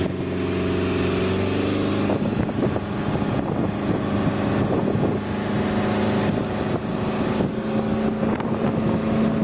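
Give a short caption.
Outrigger fishing boat's engine running steadily while under way.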